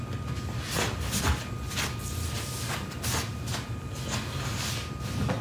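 A cloth wiping a sheet of picture-frame glass: faint, irregular swishing strokes, several in a row.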